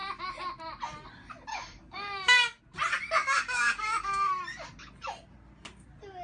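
A baby laughing heartily again and again, the laughter dying down after about five seconds.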